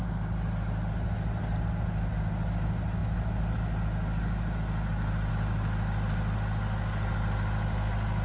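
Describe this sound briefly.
John Deere 450B crawler bulldozer's engine running steadily while working.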